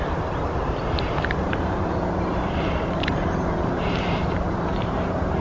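Outdoor background noise: a steady low rumble with soft rustling now and then and a few faint clicks.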